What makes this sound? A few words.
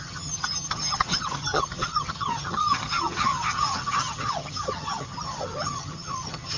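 puppy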